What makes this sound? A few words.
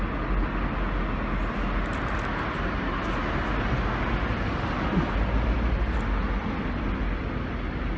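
traffic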